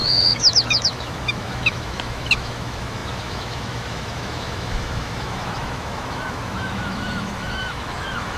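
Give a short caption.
Shoreline wildlife ambience.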